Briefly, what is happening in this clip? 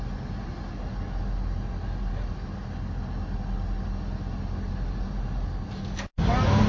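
The dump truck's 8.1-litre V8 gasoline engine running steadily at idle.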